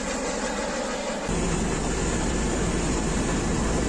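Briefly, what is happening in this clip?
Helicopter turbine and rotor running loudly. It is heard in several short clips cut together, close by on the helipad, inside the cabin in flight, and as the helicopter lifts off, so the sound changes abruptly a few times.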